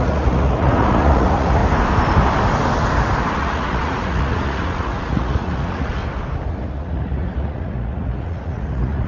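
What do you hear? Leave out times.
Inline skates rolling along a paved path.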